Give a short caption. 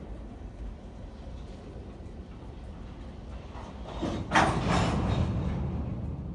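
Freight cars rolling past close by, their steel wheels rumbling steadily on the rails.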